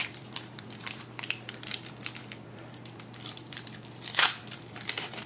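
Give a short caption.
Wrapper of a sealed trading card pack crinkling and crackling as it is handled and ripped open by hand.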